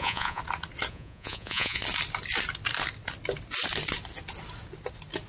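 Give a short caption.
A plastic zip-top bag of glitter slime crinkling in the hand and being snipped with scissors as the slime squeezes out into a glass dish.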